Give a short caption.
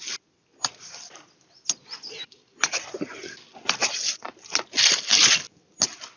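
Reflective foil sheets crinkling and crackling under a person kneeling and shifting on them.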